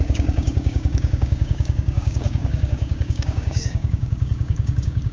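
An engine running steadily with a fast, even low throb, with scattered light crackles and clicks over it.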